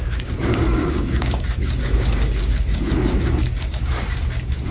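Gua sha scraping tool drawn in repeated strokes over the oiled skin of a man's back and shoulder: a faint rough, crackly scraping that swells and fades with each stroke, over a low steady room hum.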